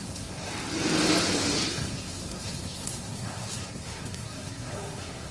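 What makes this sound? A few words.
water hose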